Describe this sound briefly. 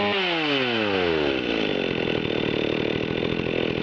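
Stihl 021 two-stroke chainsaw running.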